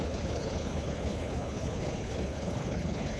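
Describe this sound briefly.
Woodland ambience: a steady low hiss with faint, short high chirps scattered throughout.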